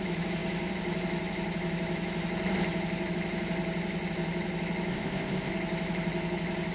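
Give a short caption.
Air compressor feeding an airbrush, running with a steady hum.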